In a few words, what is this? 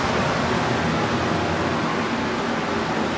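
noise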